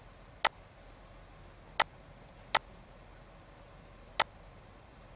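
Four single computer mouse clicks, unevenly spaced, over near silence.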